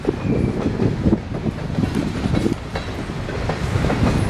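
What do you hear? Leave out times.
Empty covered hopper cars of a freight train rolling past: steel wheels clacking over rail joints over a steady low rumble.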